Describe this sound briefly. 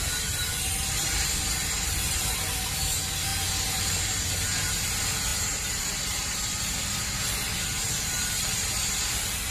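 Steady, dense high-pitched insect trilling, unchanging throughout, over a low rumble of background noise.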